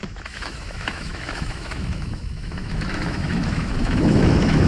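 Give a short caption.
Mountain bike riding a dirt jump trail.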